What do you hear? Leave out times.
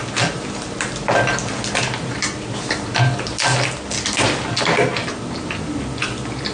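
Close-up eating sounds: chewing, lip smacks and irregular wet clicks as crab legs and egg rolls are dipped in Alfredo sauce and bitten.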